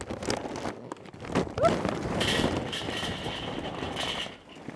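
Charcoal briquettes clattering onto the metal charcoal grate of a kettle grill as they come out of the bag, with the bag rustling. There are scattered knocks at first and a dense run of clatter in the middle.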